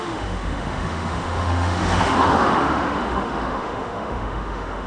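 A road vehicle passing by. Its tyre and engine noise swells to a peak about halfway through, then fades away.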